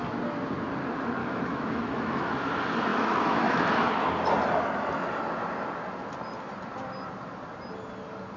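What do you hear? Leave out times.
A road vehicle passing by.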